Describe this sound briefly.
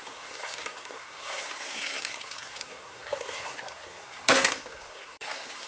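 Water splashing and sloshing.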